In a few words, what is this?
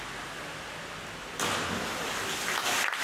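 applause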